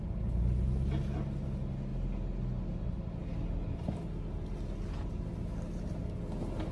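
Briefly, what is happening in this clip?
Jeep Wrangler engine running steadily at low revs as it crawls up a rutted dirt trail, with a few brief knocks.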